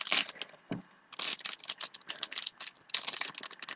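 Foil blind-bag wrapper crinkling and crackling in the hands as it is worked open, with a short pause about a second in.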